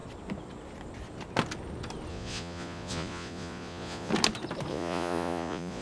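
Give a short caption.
A few scattered sharp clicks and knocks.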